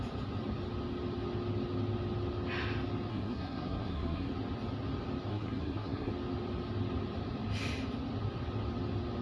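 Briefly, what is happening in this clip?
Steady drone of a ship's machinery and ventilation: a low hum with a few held tones.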